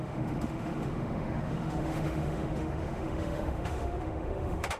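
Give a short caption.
Cabin noise inside a moving Marcopolo Paradiso 1800 DD G8 double-decker coach on a Volvo B450R chassis.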